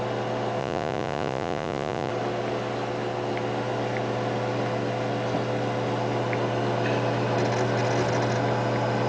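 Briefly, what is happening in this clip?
Fans of a running desktop PC, the Zalman CNPS9500 LED CPU cooler fan among them, giving a steady hum with a low drone and several steady tones.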